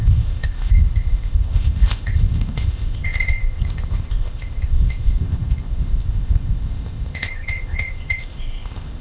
south from Machico - goat bells
a few goats grazing and ringing their bells while moving about.